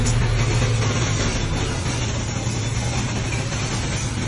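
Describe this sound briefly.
Engine of a small wheel loader working steadily, its low hum swelling as it lifts the bucket after tipping sand into a light truck's bed.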